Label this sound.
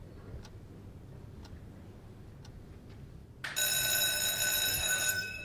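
clock, school bell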